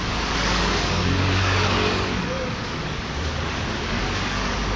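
Road traffic: a motor vehicle's engine hum swells and fades as it passes, over a steady low rumble.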